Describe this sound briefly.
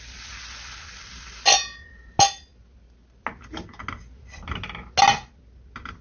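Cooking-utensil sounds at a pot of boiled potatoes.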